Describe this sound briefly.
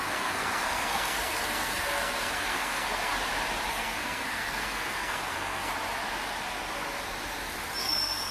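Steady street traffic noise: cars and buses passing on a rain-wet road, an even hiss with no single event standing out.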